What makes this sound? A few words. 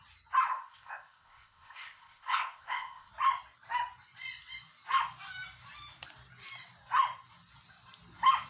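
dog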